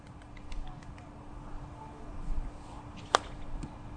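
A single sharp click of a golf club striking the ball on a short chip shot, about three seconds in, over a low rumble and a faint steady hum.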